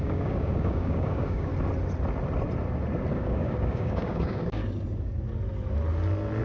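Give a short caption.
Off-road side-by-side's engine running under load while driving over sand dunes.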